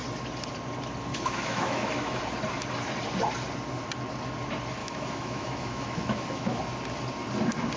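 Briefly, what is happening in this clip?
Water running into a bowl of cucumbers: a steady rush of water, with a few short louder sounds.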